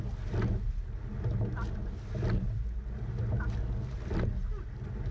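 Rowing eight under way at race pace: a constant rush of wind on the microphone and water along the hull, with a sharp stroke sound from the oars and oarlocks about every two seconds.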